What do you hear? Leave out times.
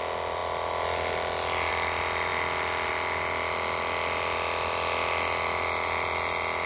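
Cordless battery-powered pressure washer running steadily, its electric motor and pump giving an even whine while the jet sprays water.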